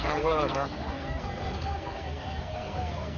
Soundscapes > Urban
Ambiente parque fotosy comida Lima Peru
At the park exit, you walk through a traffic jam. You come across several street vendors saying "3 soles for a photo," among others.
PARK, FOOD, field-recording, AMBIENTAL, soundscape, lima, PHOTOS, peru